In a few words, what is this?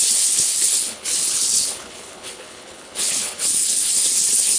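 aerosol spray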